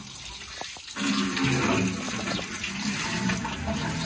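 Water pouring out of a large aluminium cooking pot as it is tipped over and splashing on the ground, getting louder about a second in.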